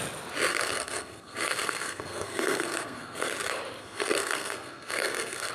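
Dry charcoal being bitten and chewed close to the microphone: one brittle, crackly crunch after another, about one or two a second.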